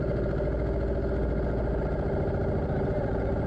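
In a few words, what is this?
boat engine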